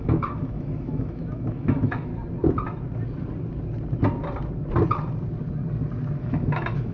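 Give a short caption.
Wiegand alpine coaster sled rolling down its steel tube track: a steady low rumble from the wheels with irregular sharp clacks from the track throughout.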